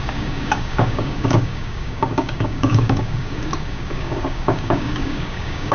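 Irregular light clicks and taps of steel needle-nose pliers and a small metal part knocking against a tin can of melted wax, with one sharper knock about five and a half seconds in.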